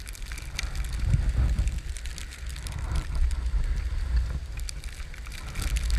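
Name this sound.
skis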